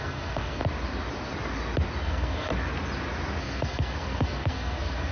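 Stylus tip tapping on a tablet's touchscreen while handwriting: about eight sharp, irregular ticks, the loudest about one and a half seconds in, over a low steady hum.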